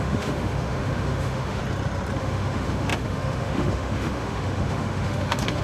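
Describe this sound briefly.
A sailing ketch's auxiliary engine running steadily, with a low hum and a faint steady whine, while the boat motors along the channel. Scattered sharp clicks and knocks from the boat's gear sound over it.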